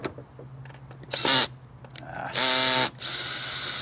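Cordless drill/driver backing out the screws that hold a plastic RV fender shroud, running in bursts: a short whir that rises in pitch about one and a half seconds in, a louder whir near the three-second mark, then a steady run of about a second at the end.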